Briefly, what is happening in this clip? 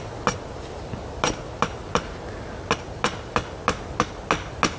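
Hatchet chopping a wooden board held upright on a chopping stump, splitting it into kindling.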